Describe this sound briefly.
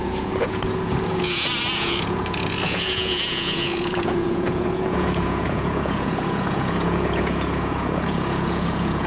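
Trolling reel being cranked, its mechanism clicking and ratcheting, as a hooked king salmon is reeled in to the boat. Under it a boat motor hums steadily.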